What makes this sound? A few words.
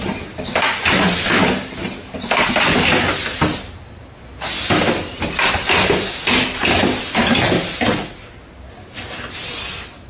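robot servo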